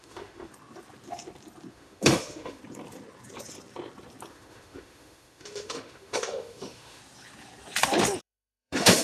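Handling and rustling noise with scattered knocks, with one sharp knock about two seconds in. Near the end there is a cluster of louder rustling bursts, broken by a moment of dead silence.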